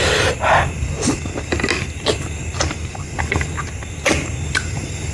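Close-up wet eating sounds of mutton curry and rice eaten by hand: a slurp at the start, then chewing with a few sharp lip smacks and sucking clicks at uneven intervals.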